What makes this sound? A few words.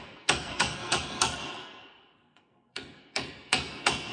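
hammer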